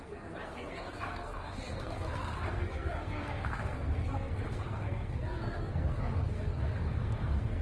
Shanghai Railway Station, China - Walking in the underpass
From the subway station to the train station via the underpass, The sound of the crowd, Store noisy sound, Binaural recording, Zoom H6+ Soundman OKM II
23 November 2013